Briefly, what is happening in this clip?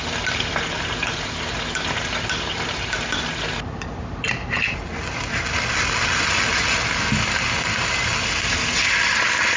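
Food sizzling in oil in a frying pan, with a wooden spatula stirring and scraping in small clicks.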